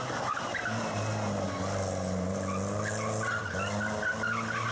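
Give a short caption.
A classic Mini's four-cylinder engine revving up and down repeatedly as it is driven hard through a tight cone course, with tyre squeal at times.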